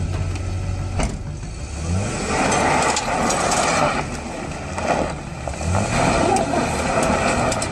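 Pickup truck engine revving up again and again as it spins its wheels on loose dirt and gravel, the tyres scrabbling under the rising engine note. A single sharp knock about one and a half seconds in.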